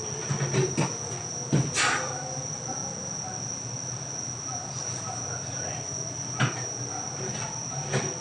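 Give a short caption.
A steady, unbroken high-pitched trill of night insects coming through the open garage door, with a few faint knocks and barefoot footfalls on the concrete floor.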